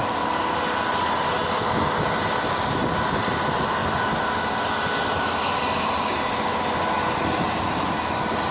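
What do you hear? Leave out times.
Steady drone of heavy ship or shipyard machinery, with a high, steady whine running over it.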